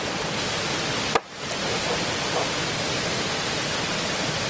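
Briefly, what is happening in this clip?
A large knife chopping through whole fish onto a wooden cutting board.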